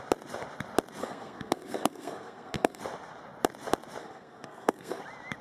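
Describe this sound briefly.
Fireworks display.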